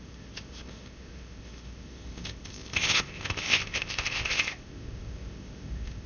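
Small plastic sewing clips being snapped onto the layered fabric edge, with fabric rustling: a single click about half a second in, a quick run of clicks and rustling from about two and a half to four and a half seconds in, and a few more clicks near the end.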